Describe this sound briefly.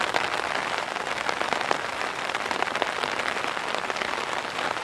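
Downpour of heavy rain on hard surfaces: a steady hiss of dense drop impacts.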